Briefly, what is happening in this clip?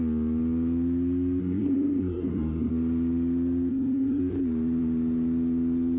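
Sport quad's engine accelerating.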